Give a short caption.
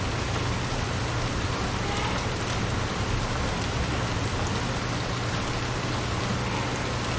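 Steady rain falling into shallow water, with many small drops splashing on the surface.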